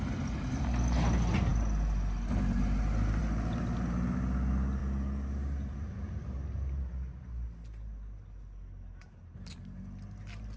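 Turbocharged Zetec engine of a Mk1 Ford Fiesta running on a road drive, its note rising and falling with the throttle. It eases off and quietens about seven seconds in, then picks up again near the end.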